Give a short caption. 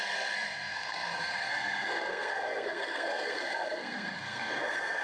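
Pressure-washer jet spraying underwater, picked up from beneath the surface: a loud, steady hiss with a steady high whine running through it and a shifting, churning rush of bubbles lower down.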